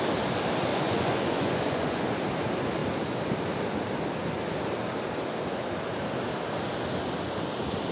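Ocean surf breaking and foam washing up a sand beach: a steady rush of water.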